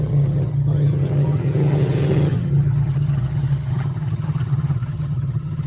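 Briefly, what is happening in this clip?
Small quad bike's engine.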